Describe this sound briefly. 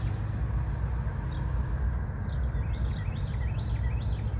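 Small birds chirping again and again over a steady low rumble.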